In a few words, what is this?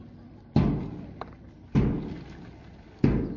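thud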